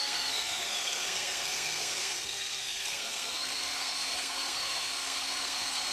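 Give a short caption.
Vintage Wolf 1/2-inch heavy duty electric drill running, its bit boring into a block of wood.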